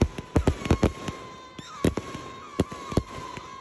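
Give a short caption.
Aerial fireworks firing in quick succession: a dense string of sharp cracks and bangs from crackling tails and bursts, with a high whistle coming and going.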